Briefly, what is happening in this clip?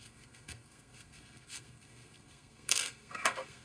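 Hands handling a yarn-wrapped temari ball and its marking thread.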